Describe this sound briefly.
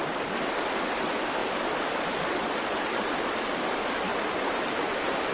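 Alpine mountain stream rushing and splashing over rocks and gravel, a steady rush of water.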